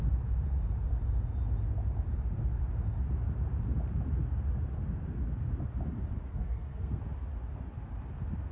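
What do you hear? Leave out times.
Airbus A330-300 airliner's jet engines at takeoff thrust during its takeoff roll and climb-out: a loud, deep, steady rumble that slowly fades as the aircraft draws away.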